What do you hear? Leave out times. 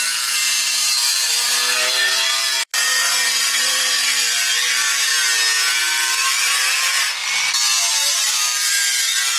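Angle grinder with a thin cutting disc slicing through a thin sheet-metal basin: a loud, continuous grinding whine whose pitch wavers as the disc bites into the metal.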